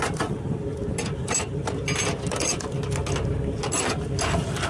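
Wire live-cage trap rattling and clinking irregularly in a series of sharp metallic clicks as its door is held open and a raccoon is let out.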